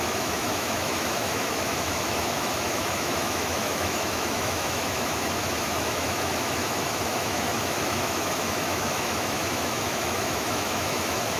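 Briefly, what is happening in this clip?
Rain falling steadily, an even unbroken hiss.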